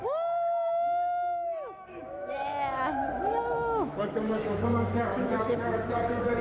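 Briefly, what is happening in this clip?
Several people's voices talking over a crowd's chatter.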